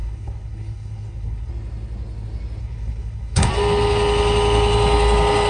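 A 14-inch electric linear actuator starts suddenly about three seconds in and runs with a steady motor hum and whine, extending to raise a sliding chicken-coop door on a voice command. Before it starts there is only faint low background hum.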